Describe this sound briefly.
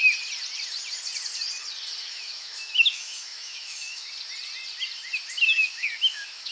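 Forest bird chorus: many birds chirping and trilling.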